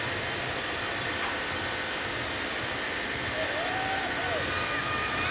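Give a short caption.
Intamin tire-propelled launched roller coaster train rolling out of a tunnel over a tire-driven section of track: a steady rumble with a steady whine from the turning drive tires.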